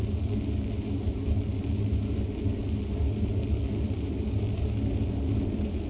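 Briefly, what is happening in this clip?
Steady wind rumble on a moving action camera's microphone, with the tyre and road noise of a bicycle being ridden.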